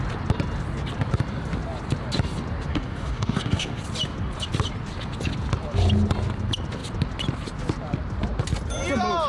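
Basketball being dribbled on an outdoor hard court, bouncing at irregular intervals, with players' voices from the game around it.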